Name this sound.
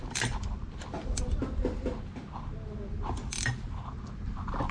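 wrench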